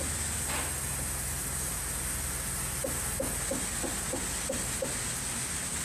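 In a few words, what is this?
band saw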